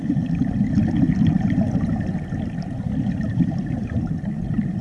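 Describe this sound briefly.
Scuba diver breathing through a regulator, heard underwater: a short hissing inhale.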